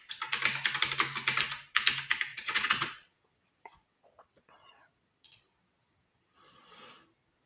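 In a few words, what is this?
keyboard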